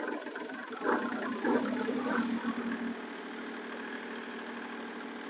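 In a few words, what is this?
tractor engine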